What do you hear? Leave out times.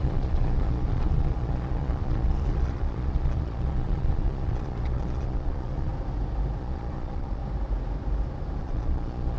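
Low, steady rumble of car and truck engines idling and creeping in stop-and-go traffic, heard from inside a car's cabin.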